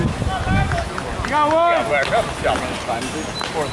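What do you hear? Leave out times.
Indistinct voices calling out across an open ball field, some drawn out.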